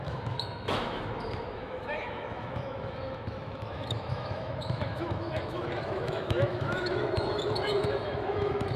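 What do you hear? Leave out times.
Basketballs bouncing on a hardwood gym floor during a full-court scrimmage, with players' voices echoing in the hall.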